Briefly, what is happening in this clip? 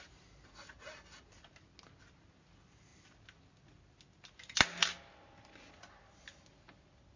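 Workbench handling noises.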